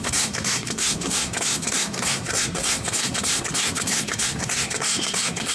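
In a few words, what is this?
spray bottle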